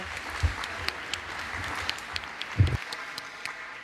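Audience applauding, thinning out toward the end, with one brief low thump about three seconds in.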